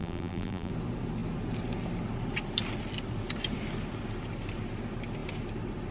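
Steady low hum of an idling car heard inside the cabin, with a few faint clicks about two and a half to three and a half seconds in.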